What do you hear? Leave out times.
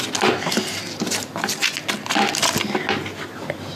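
Gold foil wrapper of a small Lindt chocolate square being unwrapped by hand.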